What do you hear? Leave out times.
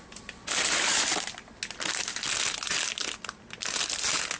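Clear plastic bags holding model-kit runners crinkling and rustling as they are handled, in a run of uneven bursts.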